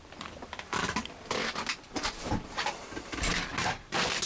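Paper and plastic rustling and crinkling as they are handled close to the microphone, in uneven bursts that are loudest near the end.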